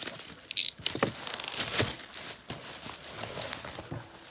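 Plastic bubble wrap crinkling and crackling as it is pulled open by hand, a dense run of crackles that dies away near the end.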